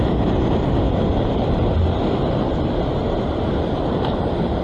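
Steady rushing wash of surf breaking and foaming over coastal rock ledges.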